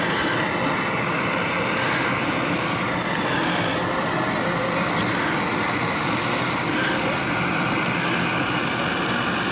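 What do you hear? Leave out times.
Small handheld gas torch burning with a small blue flame, a steady hiss, as it heats a typewriter type slug for resoldering.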